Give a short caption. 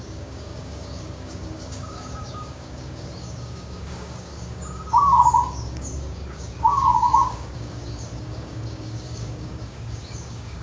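Zebra dove (perkutut) cooing.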